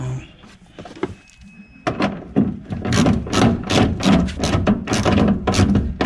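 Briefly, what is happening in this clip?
Metal clicking and clunking from a 1996–2000 Honda Civic hatchback's window regulator inside the stripped door as it is worked by hand. A few scattered knocks.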